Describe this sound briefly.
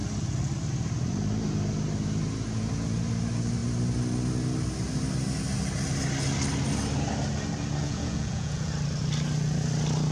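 A motor engine running steadily, its pitch drifting slowly up and down.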